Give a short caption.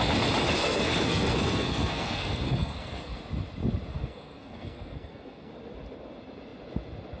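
An EF210 electric locomotive hauls a container freight train through the station without stopping.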